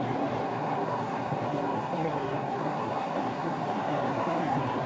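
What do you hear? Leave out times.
Fishing trawler's diesel engine running steadily as the boat works against a strong tide toward the wharf.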